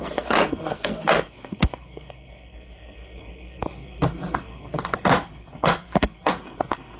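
Hard plastic clicks and knocks as a switch-and-outlet combination device is handled and fitted onto an orange plastic utility box, with its wires shifting. The knocks come singly, spread out, about eight in all, the loudest a little past halfway.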